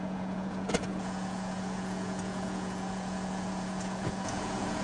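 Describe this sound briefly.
A steady mechanical hum at one pitch, with a few faint light clicks and taps over it.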